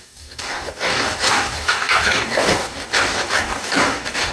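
Pool-noodle foam being pushed and wedged by hand into an RC boat hull around the battery: irregular rubbing and scraping of foam against the hull, with a few sharper knocks.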